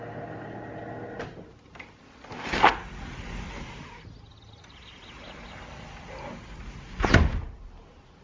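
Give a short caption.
A white-framed sliding glass door is slid along its track.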